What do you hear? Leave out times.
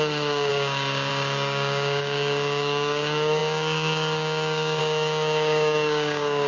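Portable fire pump engine running hard at high revs while pumping water through the attack hoses, its pitch stepping up and down a few times as the throttle is worked.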